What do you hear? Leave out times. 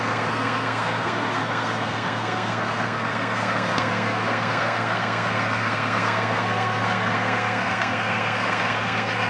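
Fendt 926 Favorit tractor's six-cylinder diesel engine running steadily under load with a low drone, mixed with the noise of the Strautmann spreader's PTO-driven beaters throwing out old silage. The sound grows gradually louder as the rig comes closer.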